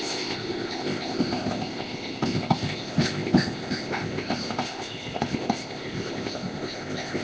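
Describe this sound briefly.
Freight train of container flatcars passing close by at speed: a steady rumble of rolling wheels with frequent sharp clicks and clacks over the rail joints.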